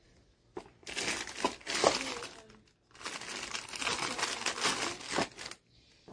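Clear plastic packaging crinkling as the bagged hardware of a TV wall-mount kit is handled, in two stretches of about two seconds each, starting about half a second in with a brief break halfway.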